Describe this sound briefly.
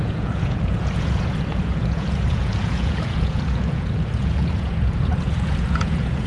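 Steady low rumble of wind buffeting the microphone, over the soft wash of small waves lapping at a shoreline.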